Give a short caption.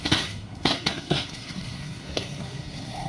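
Metal ladle scraping and clanking against a large iron wok at irregular intervals as vegetables are stir-fried, over a constant sizzle of hot oil and a steady low hum.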